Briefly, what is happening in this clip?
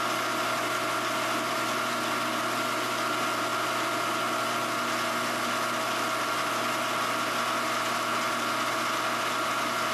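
Phase-O-Matic CNC phase converter running: a steady electrical hum with several fixed tones over a faint hiss, unchanging in pitch and level.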